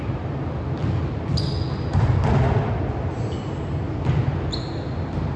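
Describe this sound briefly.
Volleyballs being set and spiked, several sharp slaps and bounces of the ball on a hardwood gym floor, with a few short high sneaker squeaks between them.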